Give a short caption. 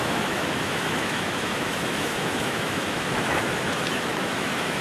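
Rushing water of a jungle stream and small waterfall.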